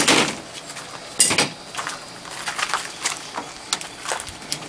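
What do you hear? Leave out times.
PVC pipes and elbow fittings knocking and clacking together as a pipe frame is fitted together by hand.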